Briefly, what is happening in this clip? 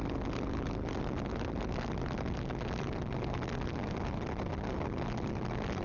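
Harley-Davidson V-twin motorcycle engine running at steady highway cruising speed, mixed with wind rushing past the bike.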